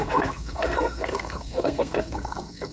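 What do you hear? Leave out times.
Chickens clucking.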